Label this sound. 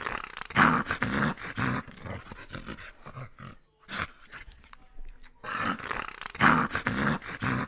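dog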